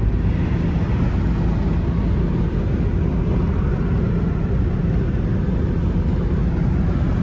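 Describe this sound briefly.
Inside the cabin of an S50-swapped BMW E34 wagon at highway speed.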